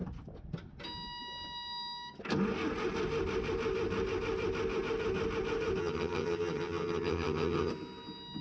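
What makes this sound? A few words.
engine starter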